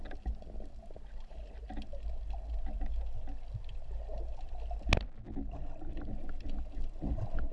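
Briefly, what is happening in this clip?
Muffled underwater sound picked up through a camera housing: a constant low rumble of water moving past as the spearfisher swims.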